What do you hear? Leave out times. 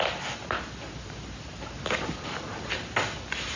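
Paperback book pages being turned: faint papery rustles and a few small clicks.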